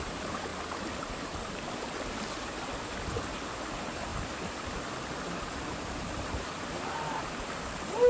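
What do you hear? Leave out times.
Stream water rushing steadily, with a few brief calls over it.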